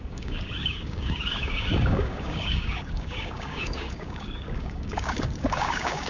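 Spinning fishing reel being wound in against a hooked mangrove snapper, a patchy whirring over steady wind noise on the microphone. Near the end the fish splashes at the surface.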